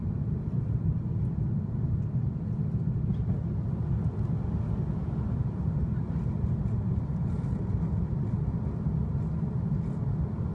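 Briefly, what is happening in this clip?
Jet airliner climbing just after takeoff, heard from inside the passenger cabin: a steady, loud, low roar of the engines.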